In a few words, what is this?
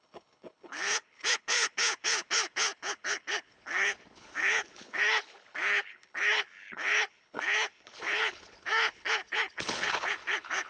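duck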